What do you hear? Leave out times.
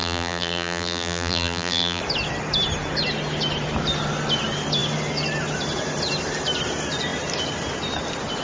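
Small birds calling over steady outdoor background noise.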